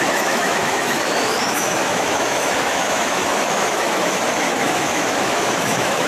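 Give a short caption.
Outdoor ambience: birds chirping over a steady rushing noise.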